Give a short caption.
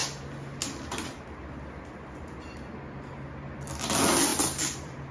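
Sharp knocks and clatter from tools and parts being handled during an air-conditioner installation.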